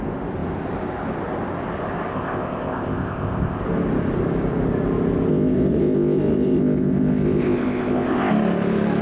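A motor engine running at a steady pitch, over a constant rush of wind and water noise; the engine comes in about three and a half seconds in, grows louder, and stops just before the end.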